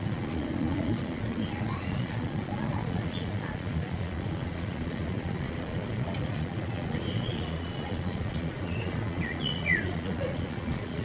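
Steady high-pitched insect drone with scattered short bird chirps over a low background rumble; a single brief tap near the end.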